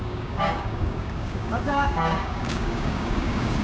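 Road traffic rumbling, with short car-horn toots: one about half a second in and a couple more around two seconds in.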